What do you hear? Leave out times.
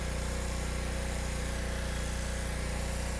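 Honda GX200 single-cylinder engine of a Dewalt DXPW3625 gas pressure washer running steadily at raised throttle, driving its triplex pump. Over it is the steady hiss of the turbo nozzle's high-pressure water jet striking concrete.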